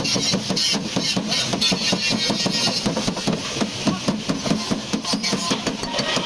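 Sheet-steel car door panel struck rapidly with a serrated body spoon against a hand-held steel dolly: a quick run of sharp metallic taps along a freshly welded patch seam, flattening it.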